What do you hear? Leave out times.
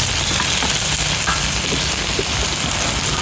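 Buffalo meat sizzling steadily on a hot stone grill plate.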